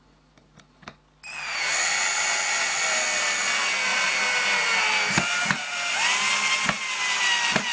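DRA-12/P 12-volt cordless drill-driver driving a screw into a wooden board. After a few small clicks the motor starts about one and a half seconds in and runs with a whine that sinks in pitch as the screw takes load, with a few sharp clicks in the second half.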